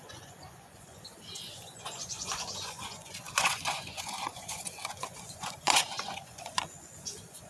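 Dry leaf litter rustling and crunching, with a few sharp crackles, the loudest about three and a half and six seconds in.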